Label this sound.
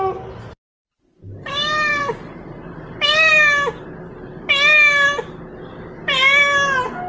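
cat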